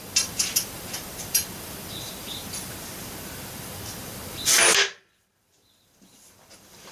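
A single shot from a homemade half-inch conduit blowgun: a sharp puff of breath about four and a half seconds in, ending in a smack as the dart sticks into the plywood target. A few faint clicks come earlier.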